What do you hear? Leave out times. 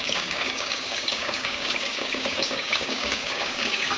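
Fish frying in hot oil in a kadhai: a steady, dense crackling sizzle.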